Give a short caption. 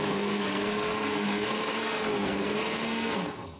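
Scattered light knocks and taps as fruit and utensils are handled on the counter.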